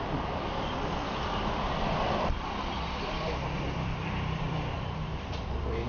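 Road traffic going by: a steady rushing noise that drops off about two and a half seconds in, followed by a low engine hum, with faint talk underneath.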